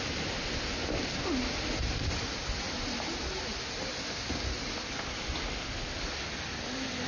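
Steady rushing of a stream's flowing water, with a brief sharp click near the end.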